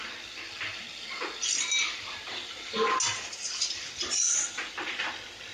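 Freshly deep-fried, crispy green peas rattling and clicking against a glass bowl as they are moved, with a sharper ringing clink on the glass about three seconds in.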